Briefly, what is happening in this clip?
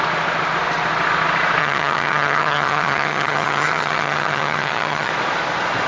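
English Electric Class 20 diesel locomotives working at full power up a steep gradient, their engines thrashing and growing slowly louder as they approach.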